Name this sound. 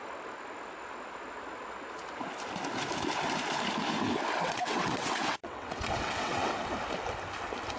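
goose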